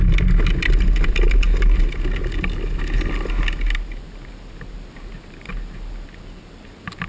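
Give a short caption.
Drift trike rolling on wet asphalt: a low rumble of wheels and wind buffeting the chest-mounted camera, with scattered clicks and rattles.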